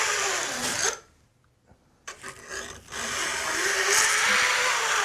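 Flat file drawn along the tops of a 6-tooth-per-inch crosscut handsaw's teeth, topping the saw to bring the teeth level before sharpening. Two long scraping strokes, the first stopping about a second in and the second starting a little past the middle, with a short lighter scrape between them.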